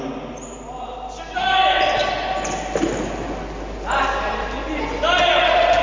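Players shouting to each other across an echoing indoor sports hall, with a few knocks of a futsal ball on the parquet floor.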